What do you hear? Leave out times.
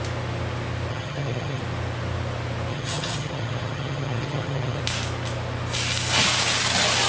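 Exothermic oxygen lance being readied and lit: two short hisses of oxygen.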